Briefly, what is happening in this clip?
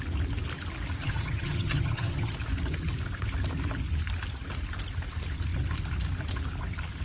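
Small woodland stream trickling steadily.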